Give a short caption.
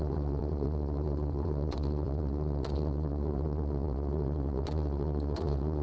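Hunting helicopter's steady engine and rotor drone.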